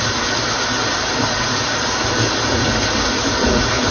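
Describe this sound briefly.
Steady rain falling, an even hiss of raindrops.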